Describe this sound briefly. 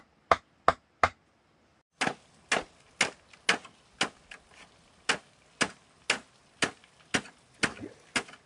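Steady rhythmic chopping with a blade on a wooden block or board.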